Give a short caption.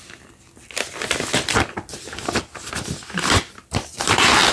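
Plastic packaging crinkling and rustling as a cross-stitch kit is pulled out of its mailer and handled in its clear plastic sleeve. The rustles come in short, irregular bursts.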